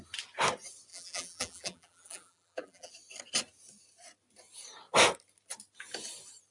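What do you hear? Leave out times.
Bench chisel pared by hand through pine in the waste of a halving joint.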